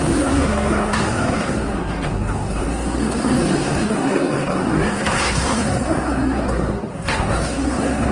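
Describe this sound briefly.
Front-loader garbage truck's diesel engine running as it pulls up to the dumpsters.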